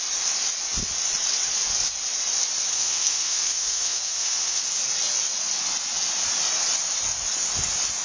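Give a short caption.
Heavy rain pouring down onto a wet car park and the roofs of parked cars: a dense, steady hiss, picked up by a phone's microphone.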